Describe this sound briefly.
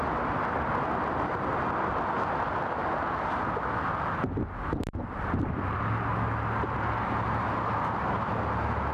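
Steady roar of freeway traffic.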